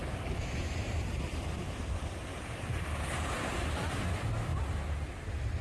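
Sea waves washing ashore, swelling about halfway through, with wind buffeting the microphone in a low rumble.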